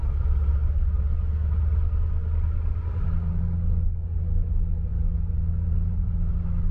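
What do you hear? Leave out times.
Diesel engine of a 4x4 expedition truck running under load on a rough track, a loud low hum whose pitch steps up and down several times as the revs change.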